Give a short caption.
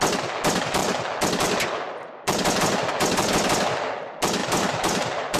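AR-15 in .300 Blackout firing semi-automatic, loaded with handloads built on .30 Carbine bullets.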